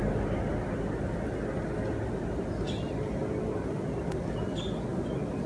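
Steady low rumble of outdoor background noise, with a few faint, short high chirps about three seconds in and near the end.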